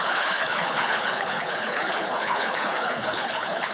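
Comedy-club audience laughing, a dense crowd laugh that holds steady.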